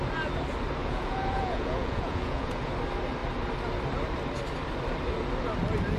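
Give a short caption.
Outdoor ambience at a rugby pitch.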